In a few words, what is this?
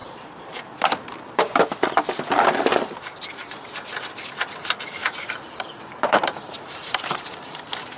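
impact wrench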